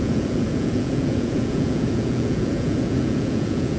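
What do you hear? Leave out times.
Steady road and engine rumble of a moving vehicle, heard from inside its cabin.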